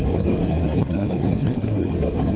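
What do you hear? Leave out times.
Steady low road and engine noise from inside a moving car.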